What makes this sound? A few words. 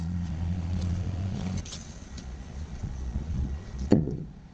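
drill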